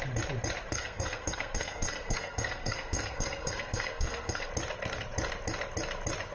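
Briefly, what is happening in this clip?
A scale-model horizontal mill engine, a gas-fuelled single-cylinder stationary engine, running at slow speed.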